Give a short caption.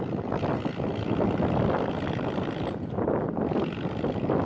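Enter 444 tractor's diesel engine running under load while pulling a three-furrow plough, heard from a distance and mixed with wind on the microphone, its level swelling and dipping irregularly.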